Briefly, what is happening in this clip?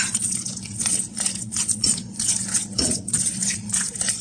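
A metal fork stirring and mashing a thick ricotta and eggplant filling in a bowl, its tines clicking and scraping against the bowl's side.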